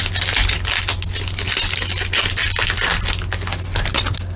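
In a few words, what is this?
card pack wrapper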